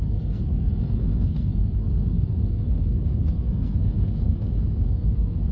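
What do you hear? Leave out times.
Steady low rumble of cabin noise inside an Airbus A320 descending on approach to land: engine and airflow noise heard through the fuselage.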